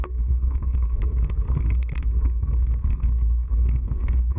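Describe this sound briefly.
Mountain bike ridden over grass and a bumpy dirt track, heard through a GoPro's microphone. A heavy, loud, steady rumble of wind and motion on the microphone runs throughout, with constant clicks and clatter from the bike jolting over rough ground.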